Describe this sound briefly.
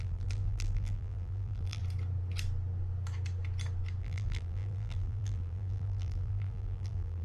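Small metal pick clicking and scraping against the metal plate in a Mitchell 300 spinning reel's rotor, many light irregular clicks as the plate, its prong stuck in a slot, is jiggled loose. A steady low hum runs underneath.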